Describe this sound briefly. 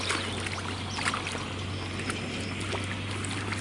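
A hooked carp splashing and thrashing at the pond's surface as it is drawn into a landing net, with water sloshing in short irregular bursts over a steady low hum.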